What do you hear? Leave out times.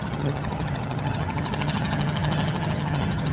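Kubota DC-93 combine harvester's diesel engine running under load as it works through deep, sticky mud.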